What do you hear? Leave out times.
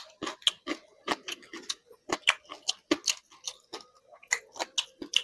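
Close-miked eating of fried rice and fried fish by hand: wet chewing and lip-smacking clicks, with a few louder crunchy bursts.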